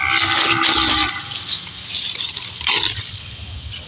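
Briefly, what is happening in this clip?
Short rustles and snaps of leafy plants and dry grass being handled and picked by hand.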